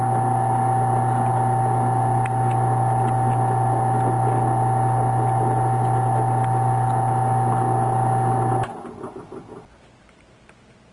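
Benchtop drill press motor running steadily, a low hum with a steady higher whine, while an eighth-inch bit countersinks screw holes in a thin wooden fingerboard deck. The motor is switched off near the end and the sound dies away.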